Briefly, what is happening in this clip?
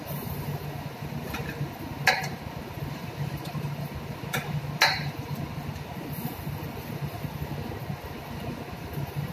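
Steady low hum of a ship's machinery, with a few short knocks and clatters of kitchen utensils.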